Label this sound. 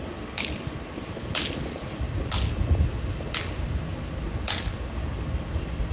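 snap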